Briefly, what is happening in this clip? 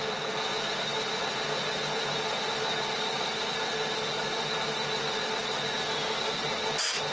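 A few sharp clicks.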